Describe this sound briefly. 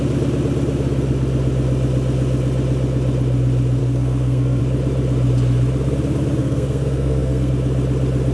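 A 2007 Ford Mustang GT's 4.6-litre V8 starting up through a Bassani axle-back exhaust.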